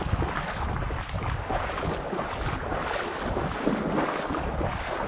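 A person wading through shallow marsh water and emergent vegetation: continuous sloshing and swishing of legs pushing through water and stems, with wind rumbling on the microphone.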